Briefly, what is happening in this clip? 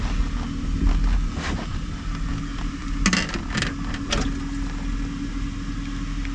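Electric trolling motor humming steadily under a low rumble.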